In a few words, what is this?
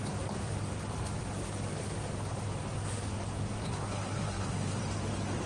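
kitchen machinery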